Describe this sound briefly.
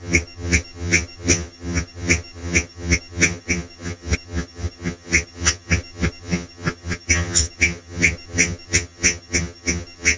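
DSPIAE 3.0 ultra-thin single-blade hobby nipper snipping plastic model-kit parts off their sprue gates.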